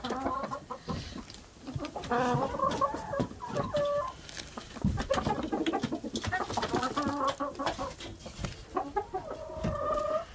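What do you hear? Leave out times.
Hens clucking in repeated bouts of several calls, with short pauses between.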